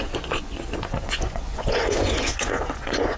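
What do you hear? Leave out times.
A person biting and chewing youtiao soaked in soy milk, with many short clicks and smacks of eating throughout.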